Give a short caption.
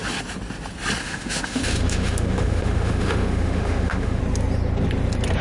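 Light scattered clicks and handling noise.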